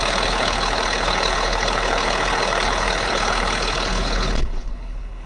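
Caterpillar C7 7.2-litre turbo diesel idling steadily, loud with its engine cover open. About four and a half seconds in there is a thump as the cover is shut, and the idle drops to a muffled hum.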